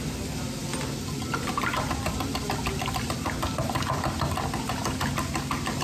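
Small wire whisk beating eggs in a glass bowl, its wires clicking against the glass in a fast, even rhythm of about five strokes a second that starts about one and a half seconds in. A steady low hum runs underneath.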